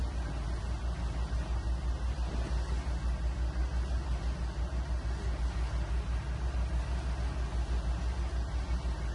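A boat's engine running steadily with an even low throb, under a rush of wind and churning wake water.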